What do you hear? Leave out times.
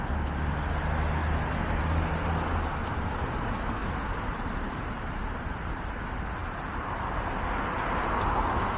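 Road traffic on a busy city street: cars going by with a steady hiss of tyres and engines.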